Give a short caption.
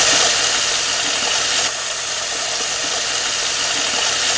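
Kitchen tap running water into a sink while a metal measuring cup is filled.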